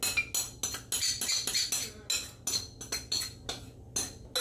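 A metal spoon clinking and scraping against a mixing bowl while shredded raw potato is scooped out into a baking dish: an irregular run of sharp clinks, about four a second.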